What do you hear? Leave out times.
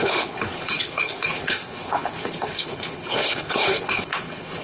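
A metal spoon clinking and scraping against a glass bowl, again and again at an irregular pace, as mixed rice (bibimbap) is stirred and scooped.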